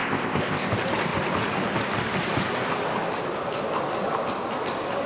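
Hooves of a Colombian criollo filly in the trocha gait, beating a rapid, even clatter on the hard track.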